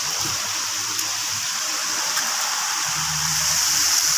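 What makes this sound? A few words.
falling water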